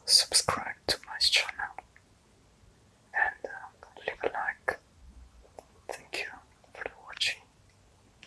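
A man whispering softly close to the microphone, in three short phrases with sharp hissing s-sounds and a few mouth clicks.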